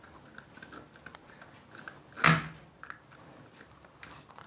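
Small scattered clicks and taps of a screwdriver and stripped wire on the terminal screws of switches on an extension board as the wire is fitted and tightened, with one louder sharp knock about halfway through.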